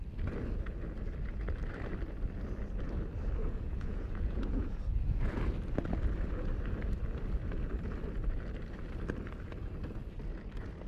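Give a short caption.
Downhill mountain bike riding fast over a dirt forest trail: tyres rolling on dirt with a steady low rumble, broken by many short knocks and rattles as the bike hits bumps.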